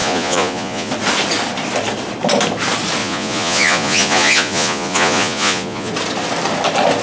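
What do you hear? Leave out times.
Folded Cocolatte Iconic+ stroller being packed into its nylon backpack bag: irregular fabric rustling and scraping, frame parts knocking, and the bag's zipper being pulled closed.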